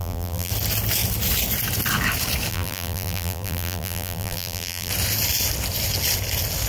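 Dry fallen leaves rustling and crunching irregularly as a puppy scampers and plays through them.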